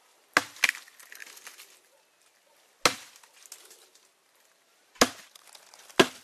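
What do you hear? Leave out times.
A blade chopping: about six sharp strikes at uneven intervals, two in quick succession early on, with fainter rustling and crackling between strokes.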